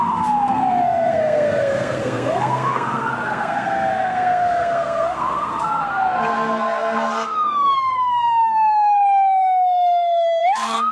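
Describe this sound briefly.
Fire engine and rescue ambulance sirens on an emergency run.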